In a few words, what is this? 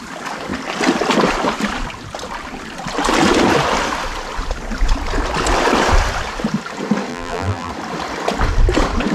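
sea waves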